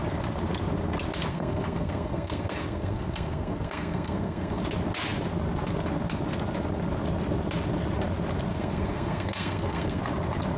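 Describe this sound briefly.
Wood fire burning in an open fireplace: irregular crackles and pops from the burning logs over a low steady rumble of the flames.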